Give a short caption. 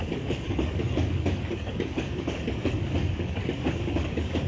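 Empty iron-ore gondola wagons of a freight train rolling past close by: a loud, steady rumble with wheel clatter on the rails.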